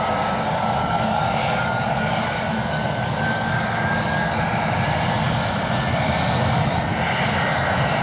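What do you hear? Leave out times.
Saab 29 Tunnan's single turbojet running as the jet taxis.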